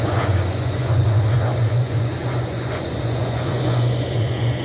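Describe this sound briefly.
Airbus A330-300 jet airliner running on the apron.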